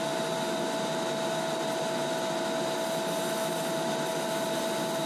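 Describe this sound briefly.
Low-amperage DC TIG arc from a Lincoln Electric Aspect 230 inverter welder on thin stainless razor blades.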